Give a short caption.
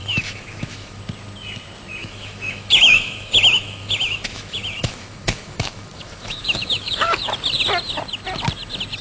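Chickens clucking, with small birds chirping.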